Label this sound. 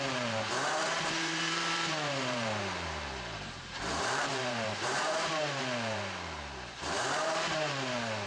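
car exhaust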